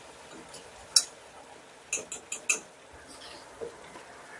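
Sharp clicks and knocks of a whisk against a small nonstick saucepan, and of the pan on a glass-top electric stove, as a sauce is stirred while it thickens. About half a dozen taps: the loudest a little over a second in, then a quick run of four around two seconds in.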